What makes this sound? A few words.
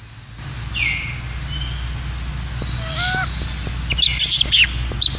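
animal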